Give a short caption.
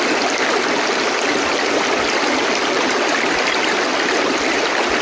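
Small stream running over stones, a steady rushing and gurgling of water.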